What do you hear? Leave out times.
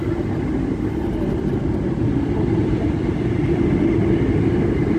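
Passenger train running through the station, a steady rumble of wheels on rail that grows slowly a little louder.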